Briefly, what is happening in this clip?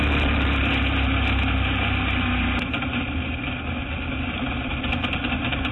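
Dirt modified race car's V8 engine, heard loud from inside the cockpit, its pitch rising and falling with the throttle lap after lap.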